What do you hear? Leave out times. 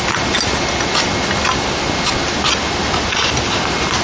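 Irregular small clicks and taps as a neon sign's black cable and plastic standoffs are handled and pressed into place, including scissors worked at the cable.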